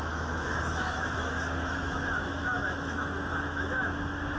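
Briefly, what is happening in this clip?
Outdoor site sound.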